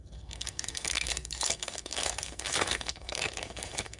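Clear plastic team bag crinkling and crackling in the hands as its sealed top flap is pulled open, a dense run of irregular crackles starting about half a second in.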